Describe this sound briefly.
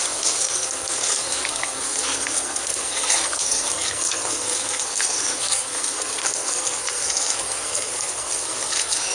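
Dogs licking and lapping at frozen dog ice cream in plastic bowls, heard faintly as many small wet clicks and ticks.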